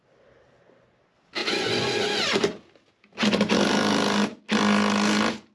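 A DeWalt cordless impact driver runs in three loud bursts, tightening a nut onto threaded bar to bolt an oak sole beam to the boat's frame. The first burst winds down in pitch as it stops.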